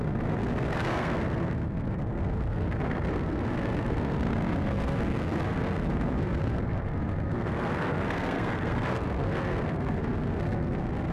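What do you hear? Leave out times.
Loud, steady rush of airflow buffeting the microphone of the camera mounted on a gliding RC sailplane.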